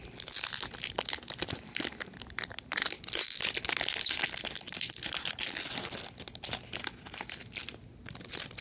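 Foil Pokémon booster pack being torn open by hand: irregular crackling tears and crinkling of the wrapper, which goes briefly quieter and crinkles again near the end as the cards are pulled out.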